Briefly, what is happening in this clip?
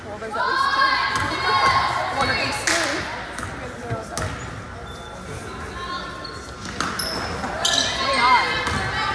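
A basketball dribbling and bouncing on a hardwood gym floor during play.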